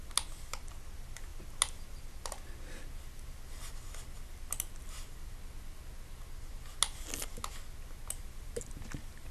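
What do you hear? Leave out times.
Computer mouse clicking at irregular intervals, a dozen or so sharp clicks over a faint steady low hum.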